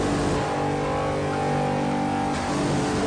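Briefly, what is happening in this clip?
High-pressure washer running, its water jet hissing against a motorcycle over the steady hum of the pump.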